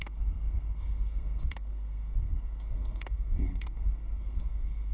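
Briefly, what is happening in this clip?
Computer mouse clicks, about ten sharp clicks in ones and quick pairs, over a steady low hum.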